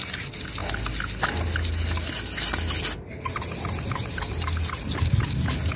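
Fine 600-grit sandpaper rubbed by hand in quick back-and-forth strokes over the lip of an alloy wheel, with a short break about two and a half seconds in. This is the finishing pass that smooths out curb rash after the coarser 240-grit.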